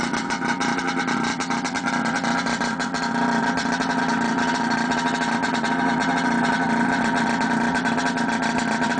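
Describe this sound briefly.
1979 Kawasaki Invader 440 snowmobile's two-stroke engine running open through a gutted stock exhaust pipe. It idles steadily.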